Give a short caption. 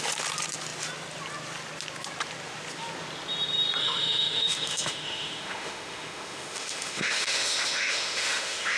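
Birds calling in short bursts, mixed with scattered clicks and rustling.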